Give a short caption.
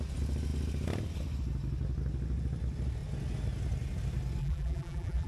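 Motorcycle engine running at low road speed, heard from the rider's seat: a steady deep engine note.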